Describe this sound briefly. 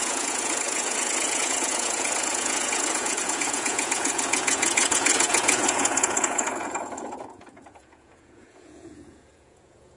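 Fordson Dexta three-cylinder diesel being cranked over on the starter while air is bled from its fuel system after it ran dry of diesel. A few short blips come first.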